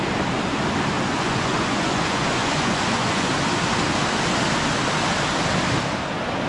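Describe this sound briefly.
Waterfall rushing: a steady, dense roar of falling water.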